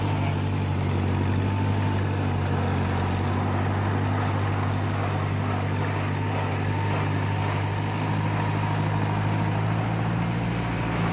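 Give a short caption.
1958 Cockshutt 540 tractor's four-cylinder flathead engine running steadily at a constant speed as the tractor drives across the field.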